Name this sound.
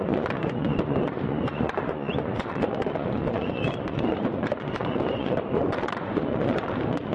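fireworks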